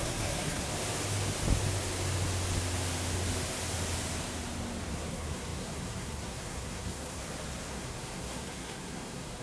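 Twin 350 hp outboard engines running under way, with a loud rush of wind and wake water over a low engine drone. About halfway through the high hiss drops away and the drone eases, and the sound keeps getting quieter as the boat comes off speed.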